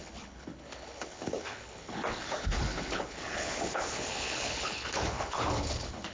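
A wooden front door being opened and shut, with scattered clicks and knocks of the latch and footsteps, a low thump about two and a half seconds in, and the two loudest knocks close together shortly before the end.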